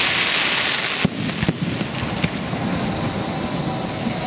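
Aerial fireworks display: several shells bursting with sharp bangs over a continuous hiss and crackle, the crackle loudest in the first second.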